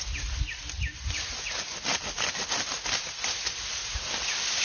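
Tall grass rustling, with stems crackling and snapping in quick irregular bursts as clumps are gathered by hand, over a steady high hiss. A series of short falling chirps sounds in the background during the first half.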